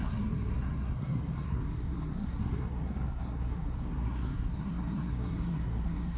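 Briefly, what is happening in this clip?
Car engine and tyre noise heard from inside the moving car: a steady low drone with road hiss above it.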